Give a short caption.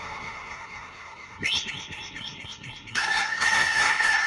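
Horror ringtone of a creepy cackling laugh.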